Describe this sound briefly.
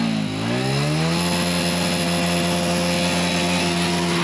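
A Hero Honda Passion motorcycle's single-cylinder four-stroke engine revved hard while the bike stands still.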